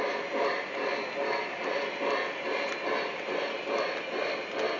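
O scale model steam locomotive's onboard sound system chuffing at a steady rhythm, about two chuffs a second, over the rolling rumble of freight-car wheels on three-rail track.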